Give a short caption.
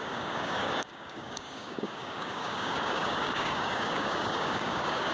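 Steady rushing of shallow surf washing over a sandy beach.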